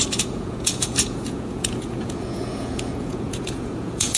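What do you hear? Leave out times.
Plastic Lego pieces clicking and snapping as wheels are pressed onto a brick-built train: scattered sharp clicks.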